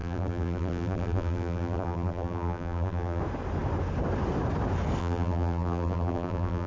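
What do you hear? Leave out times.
Wind buffeting the microphone of a camera held on a moving motor scooter, over the scooter's engine and road noise.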